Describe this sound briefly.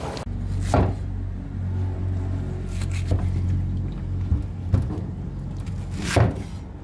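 Steel ladle clinking and knocking against an aluminium stockpot as soup is stirred and scooped, over the sound of the broth simmering. Later, two loud knocks of a cleaver blade on a wooden chopping board.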